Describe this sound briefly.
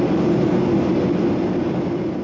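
Steady cabin noise inside a Boeing 737-800 in flight: the drone of its CFM56-7B jet engines and the airflow, with a strong steady hum.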